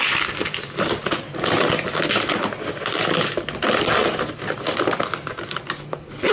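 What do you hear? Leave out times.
A soft fabric zippered pouch being handled and zipped shut: rustling of the fabric and short, irregular rasps of the zipper.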